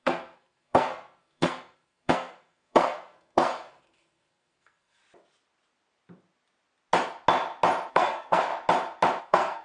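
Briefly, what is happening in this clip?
Mallet striking a steel rivet doming tool to round over the cut end of a copper rivet on an anvil: seven evenly spaced blows.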